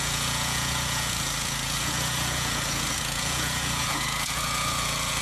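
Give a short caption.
Kubota TR90 walk-behind rotary tiller's 6.8-horsepower engine running steadily under load as its tines churn through the soil, with a few sharp clicks along the way.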